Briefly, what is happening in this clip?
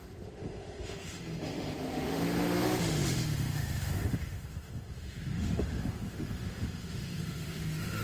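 Dirt bike engines revving as the bikes ride by, the pitch rising and falling as the throttle opens and closes.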